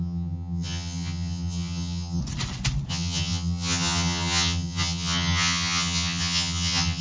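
Plastic cling film crinkling and rustling as it is folded and pressed tightly around a raw steak by gloved hands, starting about a second in and growing louder halfway through, with many small crackles, over a low steady hum.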